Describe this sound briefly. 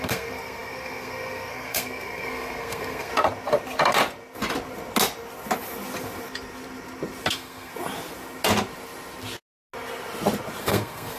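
Scattered clicks and clacks of plastic and metal computer parts being handled: cable connectors, a RAID controller card and a hard-drive hot-swap tray. Under them runs a steady machine hum with several fixed tones.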